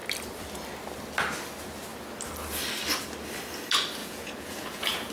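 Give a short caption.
Close-up eating sounds: chewing, with a spoon knocking and scraping against a ceramic bowl in sharp clicks now and then, a few of them ringing briefly.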